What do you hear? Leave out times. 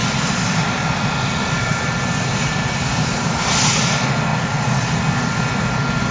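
F-104 Starfighter's J79 turbojet running at taxi power: a steady rushing jet noise with a high whine.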